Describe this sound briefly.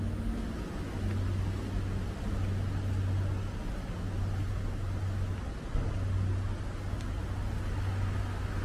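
City street traffic: motor vehicles running with a steady low rumble.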